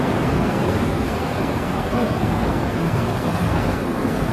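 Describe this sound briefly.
Steady rushing of sea surf washing against rocks, with wind on the microphone.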